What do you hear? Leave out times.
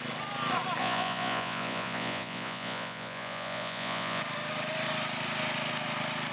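A riding lawn mower's engine runs steadily as the mower drives through a mud hole.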